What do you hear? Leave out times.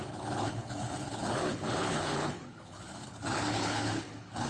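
Backdraft monster truck's engine revving hard in repeated bursts, the level rising and falling as it drives its freestyle run.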